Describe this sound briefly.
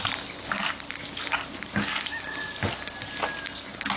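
Wet squelching and sticky clicks of gloved hands kneading turkey pieces in an oily marinade in a metal tray.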